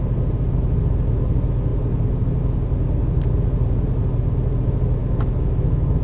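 Steady low rumble and hum of a car's cabin with the engine running, with two faint clicks about three and five seconds in.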